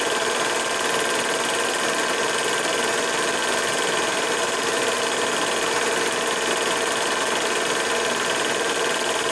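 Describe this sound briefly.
Steady, unchanging mechanical running noise: an even hiss with several steady tones through it.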